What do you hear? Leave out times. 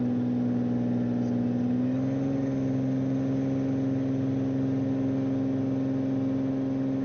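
Cirrus SR22's six-cylinder piston engine and propeller at full takeoff power during the takeoff roll, heard from inside the cockpit.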